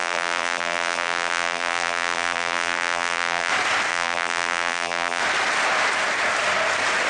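Large ice hockey arena crowd applauding, thousands clapping at once in a steady, unbroken wash of sound.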